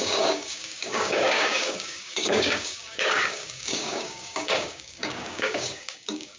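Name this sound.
stirring rice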